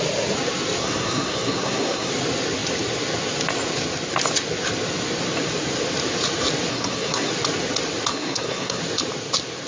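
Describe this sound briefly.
Stone pestle pounding chillies and garlic in a coconut-shell bowl.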